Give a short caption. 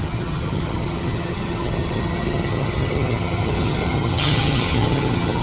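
A 1996 RTS transit bus heard from inside the cabin as it pulls away.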